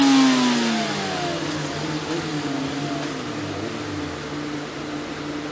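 Honda CBR600's inline-four engine, breathing through a Pipe Werx aftermarket exhaust can, with its revs falling away steadily over the first second or so as the throttle closes at the end of a dyno run. It then runs on at low revs, the pitch wavering a little.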